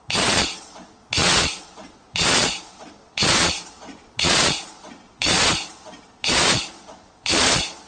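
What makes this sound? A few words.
punching machine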